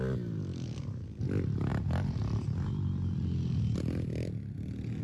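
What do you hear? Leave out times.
Several pit bikes and small dirt bikes running on the track, their engine pitch rising and falling as riders open and close the throttle.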